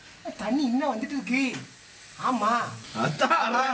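A voice making wordless sounds with a wavering pitch, in two stretches, over a faint crackling hiss of bath foam.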